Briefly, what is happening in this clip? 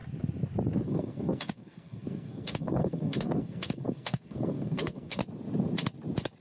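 Pneumatic brad nailer firing nails into pallet-wood boards: sharp snaps, dozens of them in quick irregular runs.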